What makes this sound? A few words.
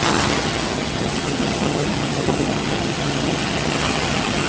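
ocean surf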